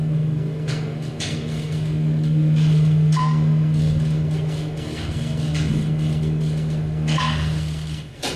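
Dover hydraulic elevator's pump motor humming steadily as the car rises, with the floor-passing chime giving a short chirp twice. Near the end the hum cuts off and there is a thump as the car stops at the floor.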